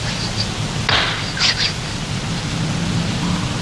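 A limpet mine handled as it is passed from hand to hand: a single sharp click about a second in, then a few faint handling sounds over a low hum.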